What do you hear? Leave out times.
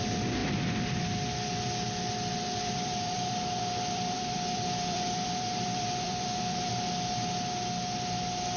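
Trumpf Trumatic L3030 3000 W CNC laser cutter running.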